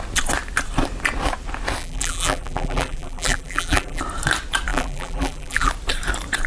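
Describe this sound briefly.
Close-miked crunching and biting of frozen basil-seed ice cubes, many sharp cracks in quick, uneven succession.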